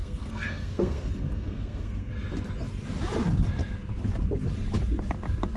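Steady low hum of a fishing boat's engine idling while the boat drifts. A couple of knocks on the deck come through it, then a quick run of clicks near the end.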